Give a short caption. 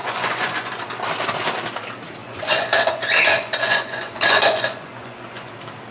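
Kitchen utensils clinking and rattling as they are handled in a plastic utensil holder at the sink, in several short bursts of clatter.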